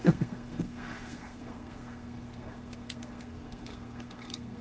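Groove-joint pliers being handled and clamped onto a braided steel wire: a couple of soft knocks near the start, then a few faint metal ticks, over a steady low hum.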